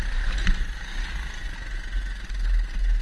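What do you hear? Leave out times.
Dirt bike engine running as it is ridden along a loose-dirt trail.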